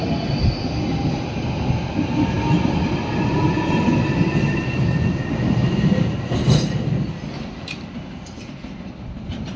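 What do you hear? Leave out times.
London Underground Northern line tube train pulling out of the station. Its traction motors whine, rising in pitch as it gathers speed, over the wheels' rumble on the rails.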